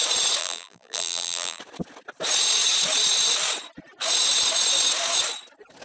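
Electric angle grinder cutting into a concrete wall, running in four bursts of about a second each with short pauses between them, with a steady high whine over the grinding noise.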